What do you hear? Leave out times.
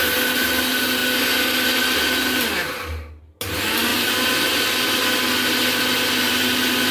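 Electric mixer grinder grinding damp soaked rice into flour in its small steel jar, run in two goes.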